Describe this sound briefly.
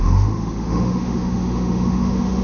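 Diesel engines of a JCB backhoe loader and an HMT 3522 tractor running steadily together while the backhoe digs and loads soil.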